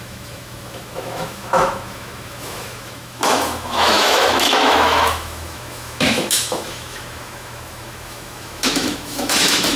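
Plastic Chaos Tower marble-run parts being handled and fitted onto the tube frame: scattered clicks and knocks, with a longer scraping rub about three and a half seconds in.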